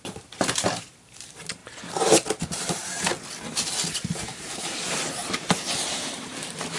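Cardboard shipping box being opened: flaps knocking and scraping, loudest about two seconds in. Then hands handle the British PLCE rucksack packed inside, its fabric rustling against the box.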